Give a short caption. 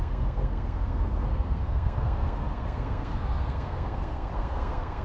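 Steady wind rumble on a bike-mounted GoPro's microphone while cycling, mixed with road traffic noise.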